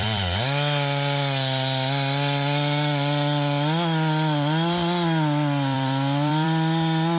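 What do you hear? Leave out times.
Husqvarna two-stroke chainsaw cutting through logs at full throttle, its pitch wavering as the chain loads in the wood.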